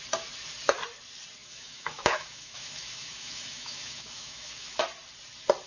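Butterbur stems and ground perilla seed sizzling in a frying pan while a metal spoon stirs them, knocking and scraping against the pan about seven times over a steady low hiss of frying.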